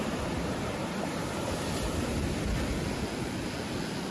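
Small waves breaking and washing up a sandy beach, a steady hiss of surf. Near the end come a few low thumps, like wind buffeting or handling on the microphone.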